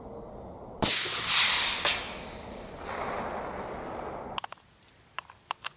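A single rifle shot from a Benelli Lupo bolt-action rifle in 6.5 Creedmoor about a second in, its report rolling away in a long echo over several seconds, with a second sharp crack about a second after the shot. Near the end, a few light clicks of cartridges and the magazine being handled.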